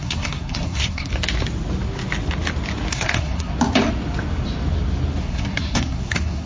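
Crinkling and clicking of a plastic vinegar pouch being handled and torn open at the corner, with light knocks of plastic containers on a table; the sharpest click comes about three and a half seconds in.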